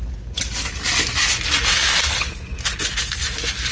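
Brown paper bag around a bagel crinkling and rustling as it is handled, a faint crackly burst starting about half a second in and lasting about two seconds, with a few softer rustles near the end.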